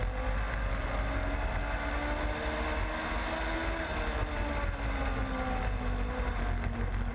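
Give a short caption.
Onboard sound of a short-track race car's engine at racing speed.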